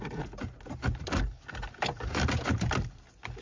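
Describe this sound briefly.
Cables being fed and pulled through the plastic dashboard and glovebox cavity: irregular rustling, scraping and light clicks of wire and hands against plastic trim.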